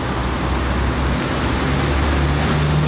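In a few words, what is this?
road traffic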